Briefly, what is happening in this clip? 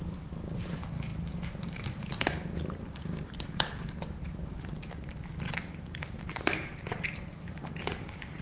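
Scottish Fold cats crunching dry kibble.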